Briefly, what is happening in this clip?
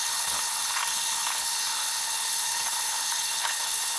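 Abrasive-blast cabinet gun hissing steadily as it strips paint from pressed-steel toy car parts, with scattered sharp ticks through the hiss.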